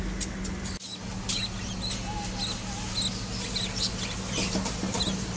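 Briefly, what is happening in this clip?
Young budgerigar chicks peeping.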